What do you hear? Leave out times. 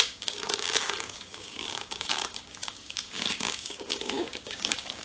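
Gift-wrapping paper crinkling and crackling as it is folded and creased by hand into tight end folds on a small package, in irregular bursts of sharp crackles.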